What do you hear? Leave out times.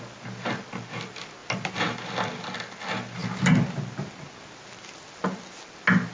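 Rusty brass lighter parts being worked apart by hand with a metal bar: metal scraping and rubbing with a few sharp clicks and knocks.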